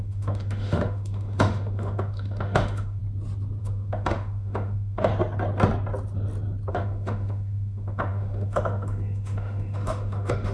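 Irregular light clicks and knocks as a computer motherboard is handled, lifted out of its metal and plastic chassis and turned over.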